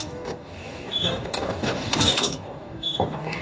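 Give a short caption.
Metal knocks and scraping from a loaded appliance hand truck on a trailer deck as a heavy vending machine is levered and tipped back onto it, with about five sharp knocks and several short high squeaks.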